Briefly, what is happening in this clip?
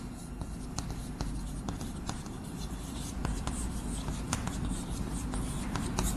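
Chalk writing on a blackboard: a run of short, irregular taps and scratches as characters are written, over a low steady hum.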